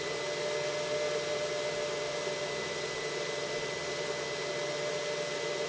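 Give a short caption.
Titan Aero extruder's stepper motor feeding PLA through the hot end at a steady rate during a 100 mm steps-per-mm calibration extrusion: a constant high whine over a steady fan-like rush.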